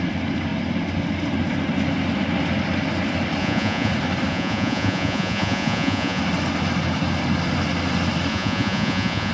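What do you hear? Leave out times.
Yanmar rice combine harvester running steadily as it cuts and threshes rice, a steady engine-and-machinery drone with a few short knocks.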